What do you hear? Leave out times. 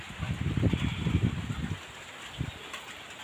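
Steady heavy rain falling on a paved yard, an even hiss, with a few faint bird calls.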